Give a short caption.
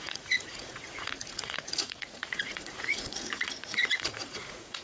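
A twist bit in a hand-powered drill boring through a wooden tenon, cutting with an irregular crackle of small clicks and a few short squeaks.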